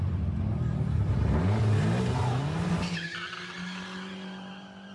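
Turbocharged Fiat Tempra drag car launching hard from the start line: the engine revs climb quickly under a rush of tyre noise for about three seconds, then the sound steadies and fades as the car pulls away down the strip.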